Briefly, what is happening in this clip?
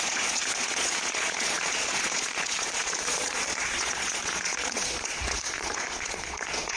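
Audience applauding.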